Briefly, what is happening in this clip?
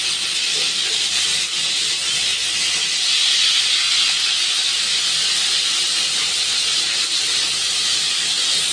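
Tuna slices frying in hot oil in a pan: steady sizzling.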